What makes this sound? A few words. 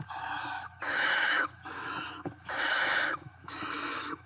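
barn owl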